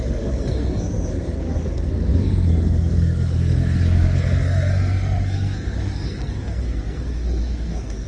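A motor vehicle's engine passing by, a low steady hum that swells to its loudest about halfway through and then fades away.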